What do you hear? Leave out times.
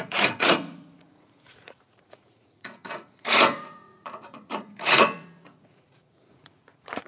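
Cordless impact driver run in short bursts, clattering and hammering as it works fasteners loose on the mower engine. There are about five bursts.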